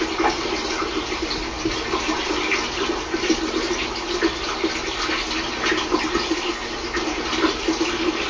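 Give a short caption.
Aquarium water running and burbling steadily, with a few faint clicks scattered through it.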